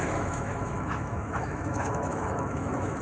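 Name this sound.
voice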